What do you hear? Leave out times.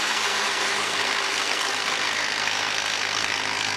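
McCormick B275 tractor's four-cylinder diesel engine running steadily; its note shifts abruptly a few times.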